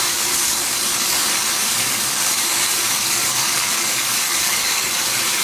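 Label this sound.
welder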